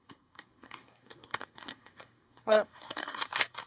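Thin plastic soda bottle crinkling and clicking as it is gripped and handled: scattered small crackles, then a denser spell of crackling near the end.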